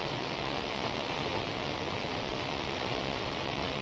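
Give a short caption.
River rapids: whitewater rushing past, a loud, steady wash of water noise that does not change.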